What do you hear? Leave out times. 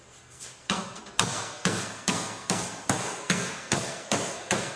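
Body hammer striking the steel inner shell of a Chevy Traverse door to straighten its damage.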